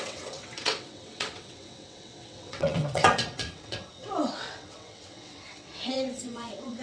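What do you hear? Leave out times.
A metal spoon knocks and scrapes against an aluminium cooking pot.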